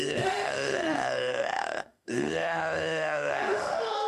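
A person's voice making two long, wavering, guttural groan-like sounds, each lasting about two seconds, with a brief break between them.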